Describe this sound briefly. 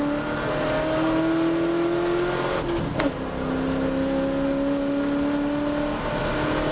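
V8 race car engine heard from inside the cockpit, pulling hard, its pitch climbing steadily through the gears.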